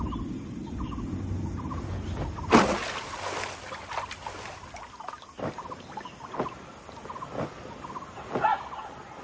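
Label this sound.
animal calls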